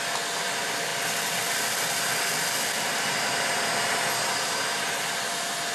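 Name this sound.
vacuum cleaner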